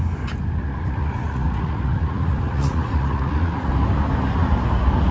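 Road traffic passing on the street below, a steady rumble that slowly swells toward the end.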